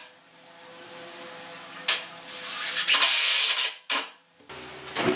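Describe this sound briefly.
Cordless drill running in short bursts as it drives screws into a pine cabinet frame.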